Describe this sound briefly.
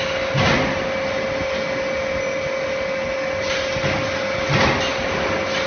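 High-frequency induction brazing machine running while heating the bottom of a die-cast aluminium pot: a constant mid-pitched hum over a steady hiss.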